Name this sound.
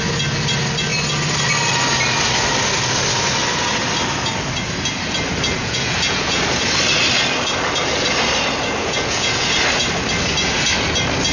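train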